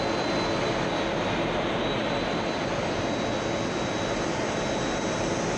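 F-16 fighter jet's engine and rushing air, heard from inside the cockpit as a steady, even noise with a thin high whine over it.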